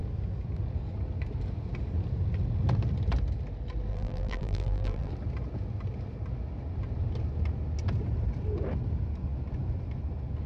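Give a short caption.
Steady low rumble of a car driving along a snow- and slush-covered road, heard from inside the cabin, with scattered light clicks and knocks.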